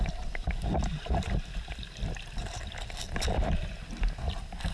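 Water sloshing and gurgling around a camera at and just below the sea surface, muffled by the water, with irregular low thuds and knocks.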